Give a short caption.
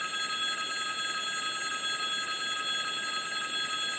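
Electric bell of a railway level-crossing signal ringing continuously at an even level, the warning that a train is approaching.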